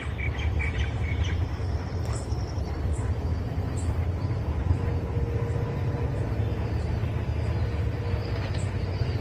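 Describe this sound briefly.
Steady low rumble of a distant WDG-3A diesel locomotive running.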